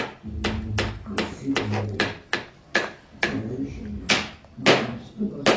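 A green plastic baby spoon banged again and again on a plastic high-chair tray: a quick, irregular run of sharp taps, several a second.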